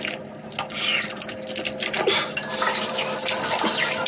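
Bathroom tap running into a sink while water is splashed onto the face and rubbed in with the hands; the splashing grows busier about two and a half seconds in, over a steady low hum.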